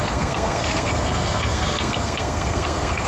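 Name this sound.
display turntable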